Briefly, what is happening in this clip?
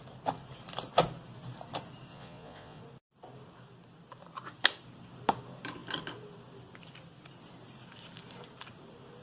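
Sticky slime being squeezed and kneaded by hand, giving scattered sharp clicks and pops.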